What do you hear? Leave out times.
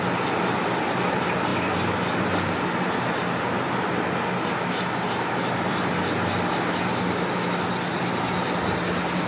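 Pencil scratching on paper in rapid, continuous back-and-forth shading strokes, laying down a dark tone.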